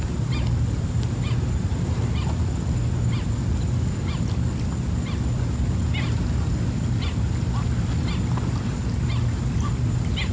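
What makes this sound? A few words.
animal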